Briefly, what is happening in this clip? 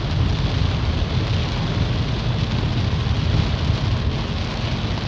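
Heavy rain beating steadily on a moving car, heard from inside, over the low, even rumble of the car driving on a wet road.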